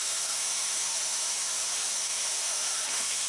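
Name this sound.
water tap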